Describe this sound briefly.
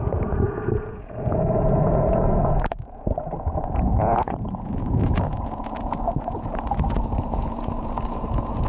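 Muffled underwater sound heard through a camera's waterproof housing: water churning and gurgling, with frequent knocks and bumps from hands and movement against the case.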